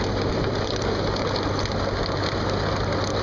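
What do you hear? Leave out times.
Sawmill sawdust conveyor and its electric drive motor running, a steady hiss with a low hum.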